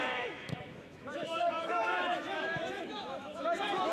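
Men's voices shouting and calling across a football pitch during play, several overlapping at once.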